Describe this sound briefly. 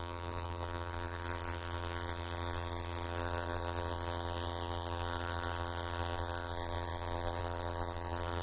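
Compressor nebulizer running steadily: a motor hum with a high hiss of air and medicine mist through the mask.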